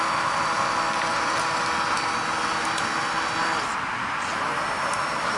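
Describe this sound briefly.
Small geared motors of a USB foam-missile launcher whirring as the turret pans and tilts.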